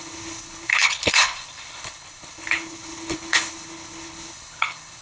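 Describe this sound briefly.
Short, sharp clicks of a Terviiix hair crimper's plastic plates clamping shut and opening again on a section of hair.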